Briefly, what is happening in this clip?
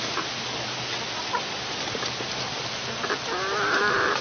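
Chickens clucking.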